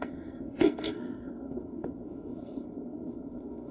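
A sharp plastic snap about a second in, with a couple of softer clicks around it: the flip-top lid of a plastic cheese shaker container being opened.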